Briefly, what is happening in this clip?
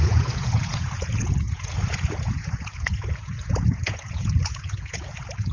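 Shallow reservoir water lapping and trickling, over a steady low rumble.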